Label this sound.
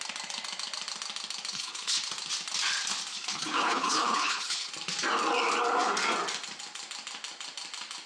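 puppy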